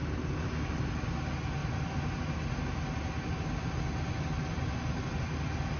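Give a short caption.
CASE 465 skid steer's 86 hp diesel engine running steadily under load while powering a 96-inch FFC snow blower throwing snow, heard from inside the cab.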